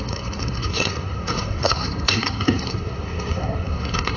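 A coconut being set down on a concrete cinder block: a few light knocks and crunches, with one sharp knock a little past halfway, over steady wind noise on the microphone.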